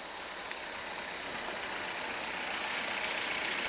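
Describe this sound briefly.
Vehicle engine and road noise under a steady hiss, growing gradually louder.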